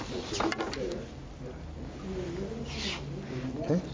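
Indistinct voices of people talking in a large practice hall, over a steady low hum, with a couple of light clicks under a second in.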